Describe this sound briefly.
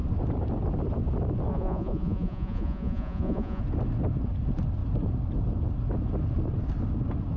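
Wind buffeting a handlebar-mounted action camera's microphone on a moving vintage road bicycle, with steady tyre rumble and frequent short knocks and rattles from the rigid, unsuspended bike going over bumps in the trail.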